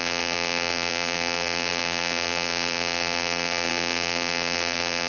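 Film projector running: a steady mechanical whir with a fast, even clatter from the film transport.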